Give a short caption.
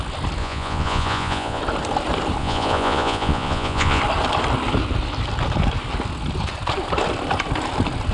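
Mountain bike riding fast over a dirt and rocky trail: steady tyre crunch and frame rattle over the bumps, with wind buffeting the microphone.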